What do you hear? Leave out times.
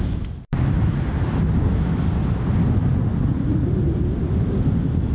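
Wind buffeting the camera microphone.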